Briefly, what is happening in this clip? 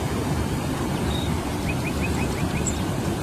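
Steady rush of a stream flowing over rocks and small cascades.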